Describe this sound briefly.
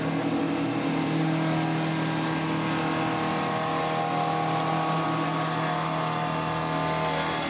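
CNC milling machine cutting a turbine blade with a carbide-insert cutter under flood coolant: a steady, loud machining drone.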